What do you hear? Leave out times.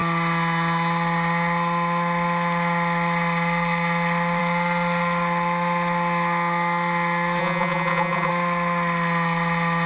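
Motor and propeller of a scratch-built RC biplane in flight, heard from on board.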